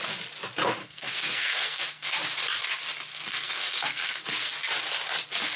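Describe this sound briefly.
Clear plastic packaging sheet crinkling and rustling as it is pulled back and handled, with irregular sharp crackles and the odd knock as foam packing and parts are lifted out of the box.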